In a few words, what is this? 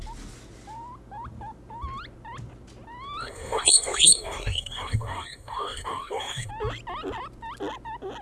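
guinea pig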